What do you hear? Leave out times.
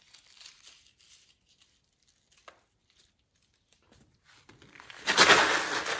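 Hands squishing and pressing glossy slime strewn with sprinkles and glitter, and handling filler-stuffed rubber balloons, with soft crinkling.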